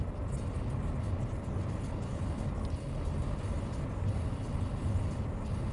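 Steady low rumble of a vehicle driving at about 40 mph, heard from inside the cab: engine and tyre noise on cracked old asphalt, even throughout.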